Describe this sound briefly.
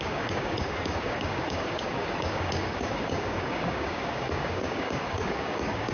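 A shallow river rushing steadily.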